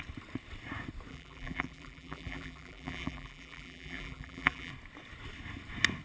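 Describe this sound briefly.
Stand-up paddle strokes in calm sea water.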